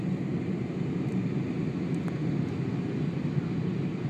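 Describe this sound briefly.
Steady cabin noise of a Boeing 747 on landing approach with flaps extended: engines and rushing airflow heard from inside the cabin as a low, even rumble.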